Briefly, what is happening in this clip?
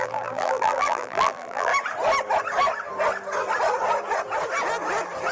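A large pack of kennelled shelter dogs barking, yipping and whining all at once in a dense, continuous chorus that never lets up.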